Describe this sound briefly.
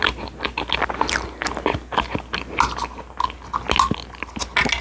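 Close-miked eating of a strawberry cream parfait: irregular wet chewing and sharp mouth clicks, with a spoon scraping the inside of its plastic cup.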